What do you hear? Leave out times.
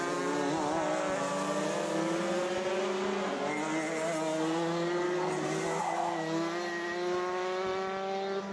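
Several two-stroke kart engines racing on a circuit, their pitch climbing steeply as the karts accelerate and dropping as they lift off and brake, over and over as they pass.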